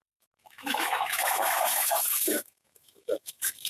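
Water splashing while a yacht is washed down: a gush of about two seconds, then a few short splashes.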